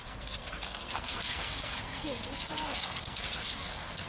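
Dogs' paws running and scuffling through dry fallen leaves, a steady crackling rustle, with a brief pitched vocal sound that bends up and down about halfway through.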